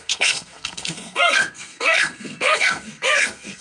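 Two Pomeranians barking and yapping at each other in a squabble over a bone: a run of short, high yaps, about two a second.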